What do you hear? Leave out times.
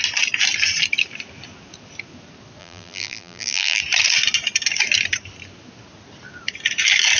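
Toy train wagons being handled and turned over in the hands, their wheels and bodies clicking and rattling.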